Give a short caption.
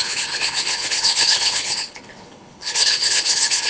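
Wet 400-grit sandpaper scrubbed quickly back and forth on the freshly cut edge of a green glass wine bottle, dulling the sharp edge.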